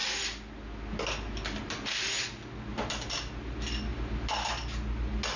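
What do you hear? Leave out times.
Engine teardown on a 283 small-block Chevy: a cordless impact driver fitted with a 3/8 adapter runs in short bursts, loosening fasteners on the cylinder heads, with metal clinks and clatter as parts are pulled off and set down.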